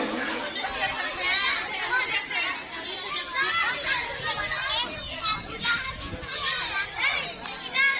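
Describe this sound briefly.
A crowd of young children chattering and calling out all at once, many high voices overlapping without a break.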